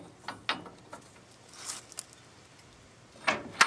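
Scattered sharp metal clicks and clanks from the steel tow dolly's tray lock being set and rattled, with the loudest knocks close together near the end.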